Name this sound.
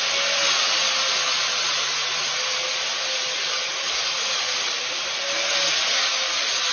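angle grinder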